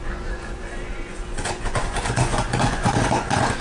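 Scissor blade cutting and scraping along packing tape on a cardboard box: a run of quick, irregular scratches and clicks starting about one and a half seconds in, over a faint steady hum.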